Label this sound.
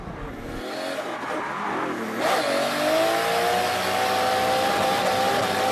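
drift car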